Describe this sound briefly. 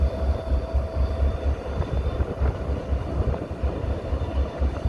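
A pair of Wheeling & Lake Erie diesel-electric locomotives moving slowly past at low speed, their engines giving a low, uneven throb.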